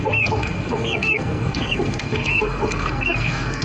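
Chickens clucking softly in short low notes, with repeated short high chirps and a few faint clicks.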